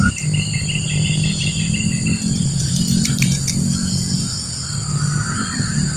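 Steady chorus of crickets and other insects, several high-pitched continuous tones at once, over a low steady hum. A few brief sharp clicks come about two and a half seconds in.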